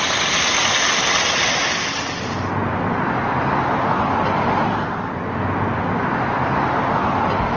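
Water pouring down a small garden waterfall, a steady rushing hiss. Nearly two and a half seconds in it cuts off sharply to a quieter, duller outdoor background noise.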